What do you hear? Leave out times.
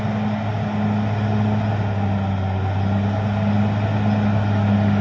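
Caterpillar D6R XL bulldozer's diesel engine running steadily at working revs.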